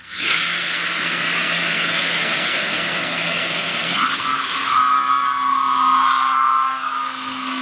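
Electric motor of a Hacker B50 driving a 16x16 Freudenthaler propeller, starting suddenly about half a second in and running at full power as a loud whirring rush with a steady whine. Its pitch shifts a few seconds later as the glider accelerates off its takeoff dolly and climbs away.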